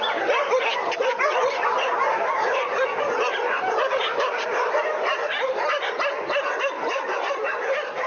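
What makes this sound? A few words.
dogs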